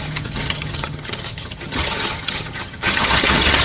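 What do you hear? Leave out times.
Packaging crinkling and rustling in irregular handfuls as a mailed package is handled and opened by hand.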